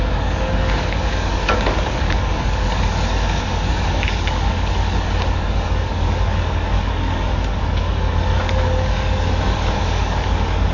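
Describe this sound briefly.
Cat 568 shovel logger's diesel engine running steadily under working load, with a faint steady whine and scattered knocks and clunks from the machine at work.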